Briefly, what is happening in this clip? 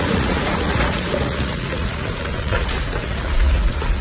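Diesel engine of a large crawler bulldozer running steadily under load, with scattered knocks and clatter from its tracks and the stone being pushed.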